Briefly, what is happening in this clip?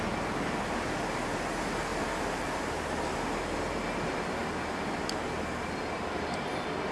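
Freight train of loaded container wagons rolling past at steady speed: a continuous rumble of wheels on rail with a low drone underneath.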